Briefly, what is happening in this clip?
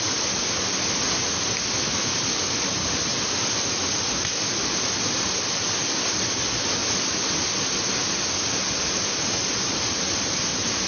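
Steady splashing hiss of thin waterfalls falling down a rock face into a pool, even and unbroken, with most of its sound high-pitched.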